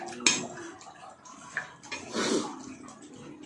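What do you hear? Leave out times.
Spoon and fork clinking against plates.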